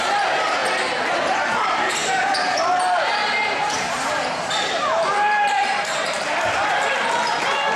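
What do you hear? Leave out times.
Basketball bouncing on a hardwood gym floor under constant crowd chatter and shouting that echoes in the hall.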